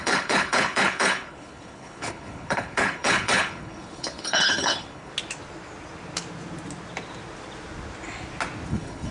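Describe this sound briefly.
Steel hammer blows on a hand impact driver held against a seized screw.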